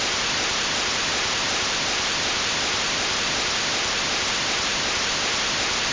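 Steady, even hiss of recording noise with no other sound.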